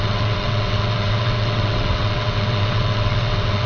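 Steady low electrical hum with a faint hiss underneath: the background noise of the recording chain between speech.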